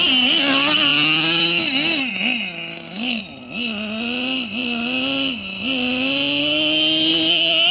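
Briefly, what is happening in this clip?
Small nitro glow engine of a radio-controlled truck running and revving up and down over and over as it is driven, the pitch rising and falling with each burst of throttle.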